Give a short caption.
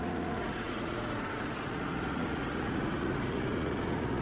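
Kubota compact tractor's diesel engine running steadily while pulling a rear rotary tiller through the field. The engine note shifts abruptly at a few points.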